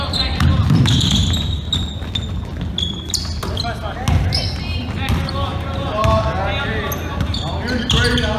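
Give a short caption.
Basketball bouncing and dribbling on a hardwood gym floor, with voices of players and spectators and the echo of a large gym.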